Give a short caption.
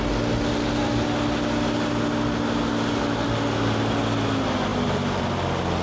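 Diesel engine of a Volvo pulling truck running at full throttle under the heavy load of a weight-transfer sled.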